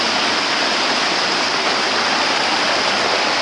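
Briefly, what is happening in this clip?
Small waterfall: shallow creek water rushing steadily down a sloping rock cascade, white water running right under the microphone.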